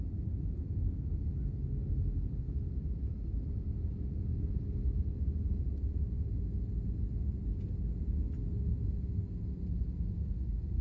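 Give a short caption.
Steady low rumble heard inside a jet airliner's cabin as it rolls along the runway after landing: engine noise and wheels on the runway.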